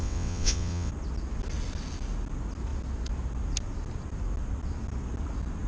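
Steady high-pitched insect drone under a low rumble, with sharp clicks: one under a second in, and a fainter one and a louder one a little past the middle.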